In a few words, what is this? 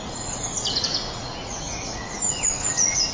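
birds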